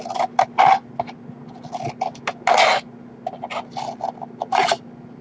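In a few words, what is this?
scissors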